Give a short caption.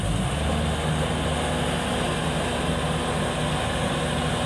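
Bobcat S550 skid-steer loader's diesel engine idling steadily, with scattered scrapes and clicks of a rake pushing debris into its bucket.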